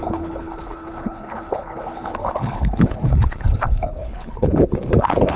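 Water splashing and sloshing against the microphone in irregular surges that grow louder over the second half, over a steady hum in the first half.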